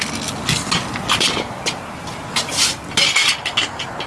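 Metal kick scooter clattering on concrete: several sharp metallic knocks and rattles, the loudest about three seconds in.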